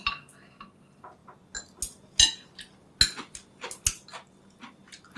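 Chopsticks and spoons clicking and clinking against ceramic bowls and plates while people eat, in irregular, scattered taps, the loudest a few sharp clinks about two and a half, three and four seconds in.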